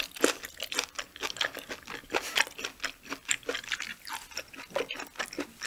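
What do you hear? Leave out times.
Close-miked chewing of raw yellowtail sashimi: a dense run of quick mouth clicks, broken by a few short pauses.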